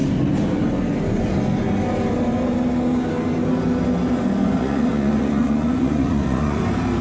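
A film's vehicle-chase soundtrack playing through home-cinema loudspeakers: car and truck engines running hard in a steady, dense din.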